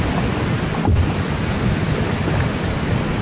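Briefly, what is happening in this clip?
Steady rushing noise of water and air around a kayak being paddled.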